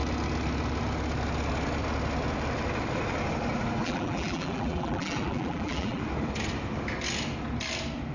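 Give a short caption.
Diesel engine of an International 4800 drill rig truck running steadily.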